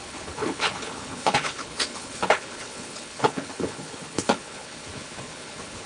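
Light, irregular taps and clicks, two or three a second, as a cat pounces on and bats a small toy across a rug and tatami floor; the tapping stops about four and a half seconds in.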